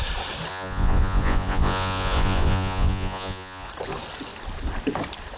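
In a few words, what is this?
wind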